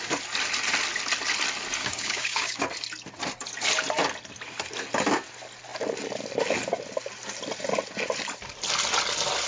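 Tap water running and splashing into a stainless steel sink and bowl while green onion stalks and leaves are rinsed and rubbed by hand. The splashing comes in many short, uneven strokes, with a steadier stream at the start and again near the end.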